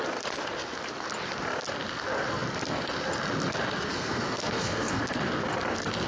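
Mountain bike rolling over wet asphalt: a steady hiss of tyres on the wet road, with scattered sharp clicks and rattles from the bike.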